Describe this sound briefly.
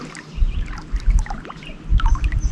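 Small lake waves lapping and splashing irregularly against shoreline rocks.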